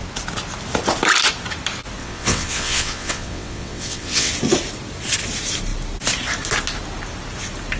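Gloved hands handling the parts of a dismantled angle grinder: scattered clicks, knocks and rustles as the plastic motor housing and the stator are moved about on a wooden bench, the loudest a sharp knock about one and a half seconds in.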